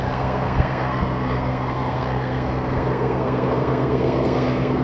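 Klemm L-25H ultralight replica's piston engine and propeller droning steadily in flight as the monoplane banks and turns, with a short sharp click about half a second in.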